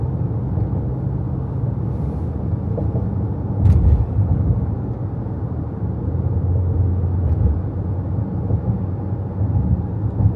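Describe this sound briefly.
Car driving along a road: a steady low rumble of engine and tyre noise.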